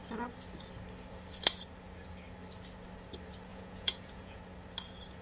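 Eating sounds: a few sharp, separate clicks a second or so apart, the loudest about a second in.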